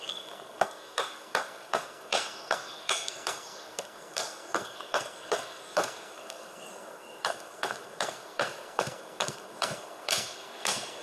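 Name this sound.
axe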